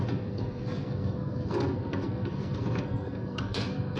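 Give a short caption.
Hands handling plastic parts inside a flatbed phone-case printer's carriage and ink cartridge area.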